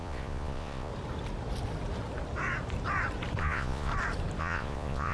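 A duck quacking six times in a row, about two quacks a second, starting about halfway through.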